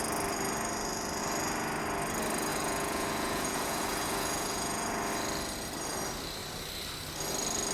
Very heavy works in a construction site. All the coast is concreted. Nearly all buildings, coming from the seventies, have the same problems. This explains there's a lot of renovation works in the same time.
Knokke-Heist, Belgium, 15 November 2018